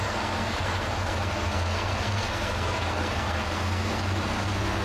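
Car passing slowly at close range: a steady low rumble of engine and road noise.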